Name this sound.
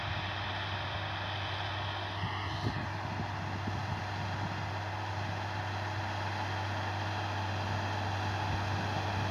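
tractor engine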